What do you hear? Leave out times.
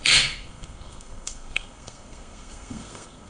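Small clicks and taps of watch parts being handled with gloved fingers while a watch crystal is fitted onto a steel watch case.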